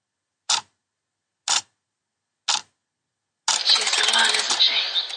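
Four short, sharp ticks, evenly one second apart, like a clock ticking, with dead silence between them. About three and a half seconds in, a busy stretch of noise begins and a voice is heard.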